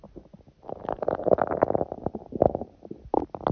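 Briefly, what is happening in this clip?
An empty stomach growling from hunger: a string of irregular gurgling rumbles and short pops, coming and going with brief pauses.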